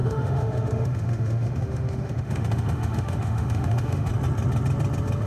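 Snowmobile engine idling steadily up close: a 2024 Polaris 9R Khaos, a two-stroke twin, breathing through an RPM titanium chambered muffler.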